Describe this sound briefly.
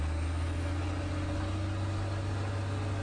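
Straight-piped International DT466 diesel engine of a Bluebird school bus running with a steady low drone, with a faint high whine rising slowly in pitch.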